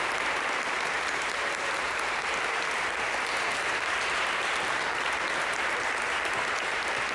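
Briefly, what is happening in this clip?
A congregation applauding steadily, many hands clapping together.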